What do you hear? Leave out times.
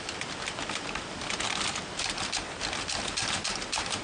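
Plastic LEGO Technic buggy being pushed down and handled, its parts and suspension giving off a rapid run of small clicks and rattles.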